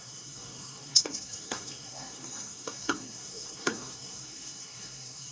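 Whole spices frying in hot oil in an aluminium pressure cooker, a faint sizzle with a handful of sharp clicks and taps scattered through it. A steady low hum runs underneath.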